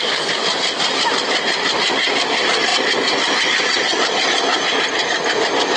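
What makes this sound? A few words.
train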